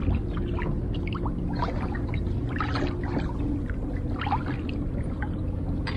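Lake water sloshing and gurgling around a kayak and a landing net dipped in the water while a hooked king salmon is brought to the net, over a steady low rumble.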